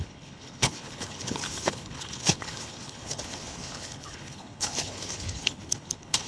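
Dry leaf litter crackling in scattered sharp clicks, a few single ones and then a quick run of them near the end.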